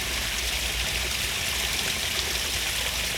Running stream water, Psohlavců, Praha, Czechia - Running stream water, a plane and passing traffic
Praha, Česko